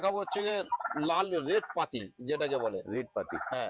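Speech: a person talking in Bengali, quick and continuous, with short breaks between phrases.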